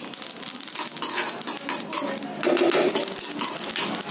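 Metal spatula scraping and clinking against a kadai while mustard seeds are dry-roasted in it without oil, the scraping growing louder about two and a half seconds in.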